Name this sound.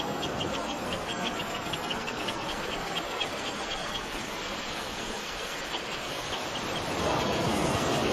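water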